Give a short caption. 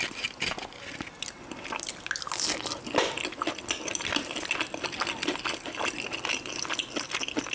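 Close-miked crunching and chewing of a crispy fried Popeyes spicy chicken tender: crackly crunches as the breading is bitten and chewed, with louder bursts of crunching now and then.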